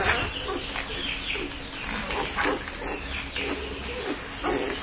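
Two-day-old puppies making faint, scattered squeaks and grunts as they squirm in a heap.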